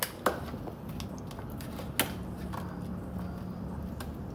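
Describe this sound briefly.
Siberian husky chewing and gnawing on something hard.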